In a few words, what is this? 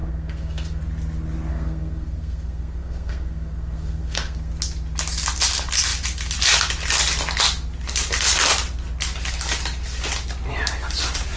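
card pack wrapper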